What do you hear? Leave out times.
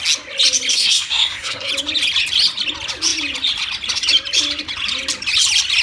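A flock of budgerigars chattering without a break: dense overlapping chirps, warbles and squawks.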